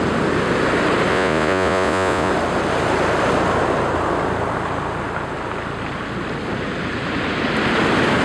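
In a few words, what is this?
ocean waves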